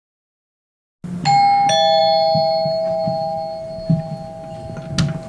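Two-tone doorbell chime: a higher 'ding' about one and a half seconds in, then a lower 'dong' half a second later, both ringing on and fading slowly over several seconds. A few soft thumps follow near the end.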